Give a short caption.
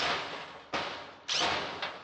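A series of sharp taps struck on a nut driver to make it bite a stubborn screw: about five strong knocks with brief ringing and lighter taps between.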